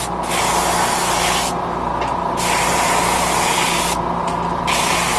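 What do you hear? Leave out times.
Airbrush spraying light coats of gold paint onto a jerkbait lure: repeated bursts of hiss with short pauses between them as the trigger is let off, over a steady hum.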